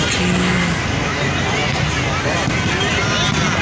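Two sharp thuds of a football being struck, under a second apart, about two-thirds of the way in, over distant shouting players.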